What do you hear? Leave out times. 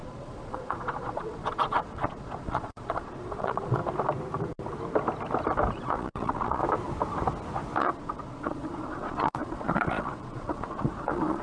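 Knocks, creaks and scrapes of old wooden fence panels being handled and moved. The knocks come in an irregular run.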